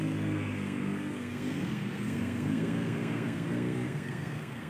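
A steady engine or motor hum over continuous background noise, its pitch dipping and rising again about midway and falling near the end.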